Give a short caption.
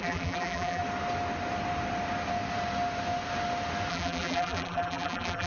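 Freight train of sliding-wall covered wagons and a gas tank wagon rolling past close by: a steady rumble of steel wheels on rail.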